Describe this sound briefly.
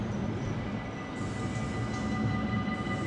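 A train rumbling on the tracks at a Dutch level crossing.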